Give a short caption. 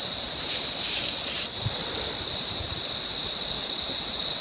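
Night-time insects calling in a steady, high-pitched chorus, a continuous finely pulsed trill.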